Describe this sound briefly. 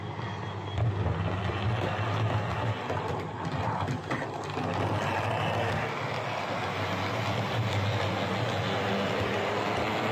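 Hornby OO gauge Class 142 Pacer model railbus running around a model railway layout.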